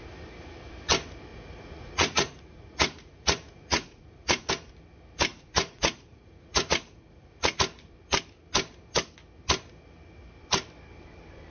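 WE Tech T-Rex Hi-Capa 5.1 gas blowback airsoft pistol firing semi-automatic, about twenty sharp shots at an uneven pace, some in quick pairs, the slide cycling on each shot.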